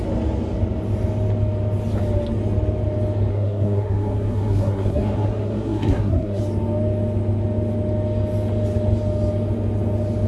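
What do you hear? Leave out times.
Hitachi 470 excavator's diesel engine running steadily at working revs, heard from inside the cab as the boom and bucket work.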